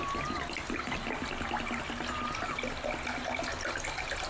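Water pouring in a steady stream from a plastic bottle into a large glass bowl, splashing into the water already in the bowl.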